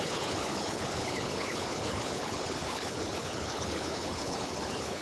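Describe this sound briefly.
Strong wind: a steady rushing noise blowing over the microphone.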